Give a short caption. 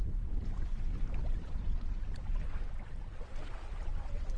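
Wind blowing across the microphone on an open beach, a continuous low rumble that rises and falls in gusts.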